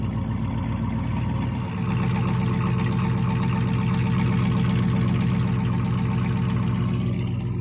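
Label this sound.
truck engine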